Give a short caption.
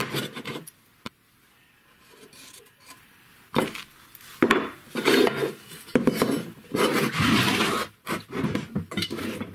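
Tools working steel.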